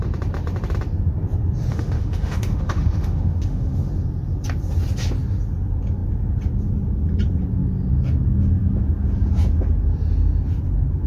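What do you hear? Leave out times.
A Lexan window pane being worked by hand into a Humvee door's window-frame channel: scattered scrapes, taps and clicks as it rubs and binds in the channel, over a steady low hum.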